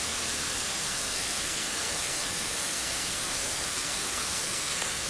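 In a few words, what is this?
hiss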